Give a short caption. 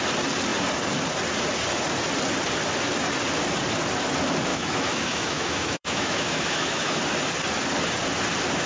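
Heavy rain pouring down in a steady, dense hiss.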